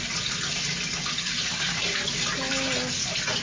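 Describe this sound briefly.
Kitchen tap running steadily into a sink.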